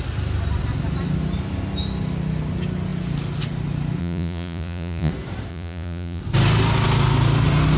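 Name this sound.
vehicle engine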